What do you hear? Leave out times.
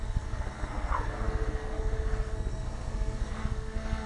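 450-size electric RC helicopter flying overhead, its rotor and motor giving a steady whine, the head spinning at about 3000 rpm, over a low, uneven rumble.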